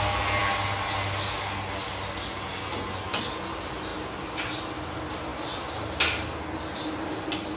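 A metal utensil knocking and scraping against a steel wok as greens are stirred in hot water, with a few sharp taps, the loudest about five and a half seconds in, over a steady low hum from the gas burner.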